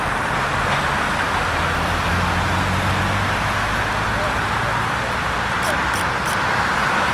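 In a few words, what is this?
ambient noise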